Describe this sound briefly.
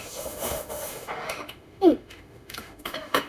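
Chopsticks and spoons clicking and clinking against ceramic bowls and plates while udon is eaten, in scattered single knocks.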